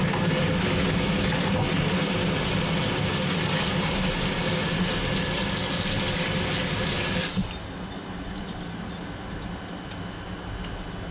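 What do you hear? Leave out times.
Kitchen tap running into a stainless steel sink as pickleweed is rinsed in a metal colander. There are a few clanks early on as the greens are tipped into the colander, and occasional knocks of the colander against the sink.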